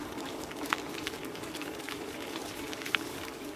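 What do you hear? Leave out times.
Dog scooter rolling fast over a dirt trail covered in fallen leaves: a steady rolling noise from the tyres, with scattered sharp ticks and clicks from the rig and the ground.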